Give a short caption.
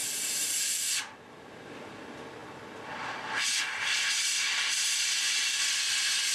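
MAP gas and oxygen torch hissing. A few sharp clicks come first.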